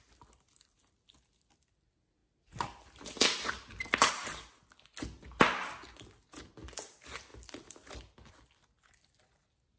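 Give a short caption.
Thick glossy slime squeezed and kneaded by hand, giving runs of sticky crackles, clicks and small pops of trapped air, in bursts with two short silent pauses.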